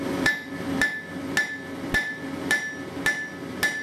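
Hand hammer striking a red-hot steel bar on an anvil, about eight even blows at roughly two a second, each leaving a short ring from the anvil. The smith is drawing the steel out to a fine taper.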